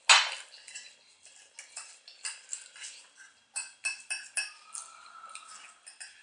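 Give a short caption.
Metal fork cutting French toast and scraping and tapping against a plate: a run of sharp clinks, some briefly ringing.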